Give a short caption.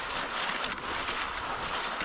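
Steady hiss of cross-country skis gliding in groomed classic tracks, mixed with wind on the microphone.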